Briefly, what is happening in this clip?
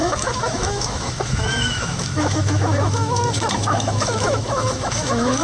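A flock of backyard chickens clucking and calling all around as they feed, with many short overlapping calls.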